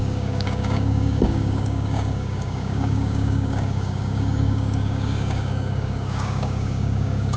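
Jeep Wrangler Willys engine running at low, steady revs as it crawls down a rocky off-road trail, with one sharp knock about one and a half seconds in.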